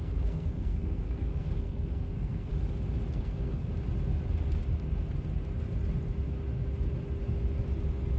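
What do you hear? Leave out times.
Cabin noise of an Airbus A319-112 taxiing after landing: a steady low rumble from its CFM56 engines and the wheels rolling on the taxiway.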